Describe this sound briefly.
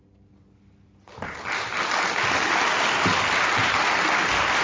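Audience applauding.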